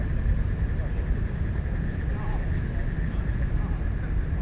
Central Park, Kaohsiung City - Tennis sounds
Frogs sound, Tennis sounds
Kaohsiung City, Taiwan, May 2014